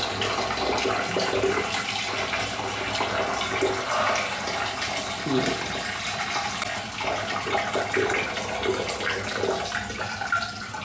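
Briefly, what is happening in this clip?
A person gargling liquid with the head tilted back: an irregular wet, bubbling gurgle with bits of voice in it.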